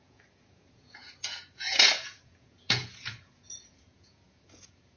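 A metal spoon scraping and knocking against a stainless steel bowl and a glass bowl as chana chaat is served. There are a handful of separate clinks and scrapes, the loudest knock about three seconds in, followed shortly by a brief metallic ring.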